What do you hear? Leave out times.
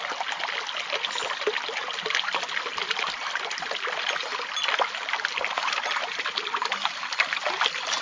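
Shallow stream trickling and babbling steadily.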